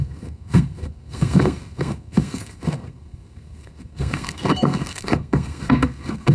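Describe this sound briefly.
Slime being stretched and squeezed by hand, giving dense sticky crackling and tearing clicks.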